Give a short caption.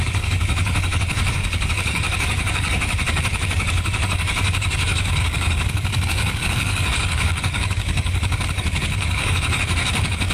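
Helicopter in steady flight, heard from inside the cabin: a constant low drone from the rotor and engine under a steady rush of wind noise.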